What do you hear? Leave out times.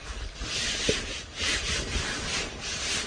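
Rustling of nylon fabric and down clothing as a person shifts around at the mouth of a tarp shelter, in a series of short bursts.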